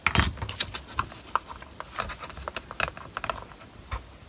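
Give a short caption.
Handling of craft materials: irregular small clicks, taps and light rustling as a metal nameplate frame and split pins are worked against a cardboard journal cover on a cutting mat.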